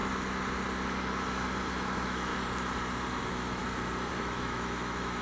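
BMW R1200 GS Adventure's boxer-twin engine running at a steady cruising speed, its even drone mixed with wind and road noise.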